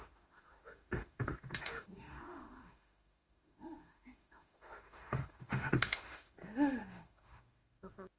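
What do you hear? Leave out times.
A dog moving about and panting.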